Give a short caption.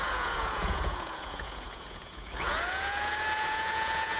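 Electric drill whine as it spins the cable-drive input of a Honda CB350 speedometer to test the gauge. It revs up and winds down.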